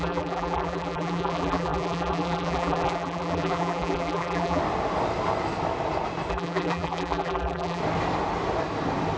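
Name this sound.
train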